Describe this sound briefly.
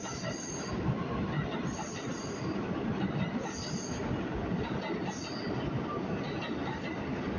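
New York City subway train running past the platform at speed: a steady rumble of steel wheels on the rails.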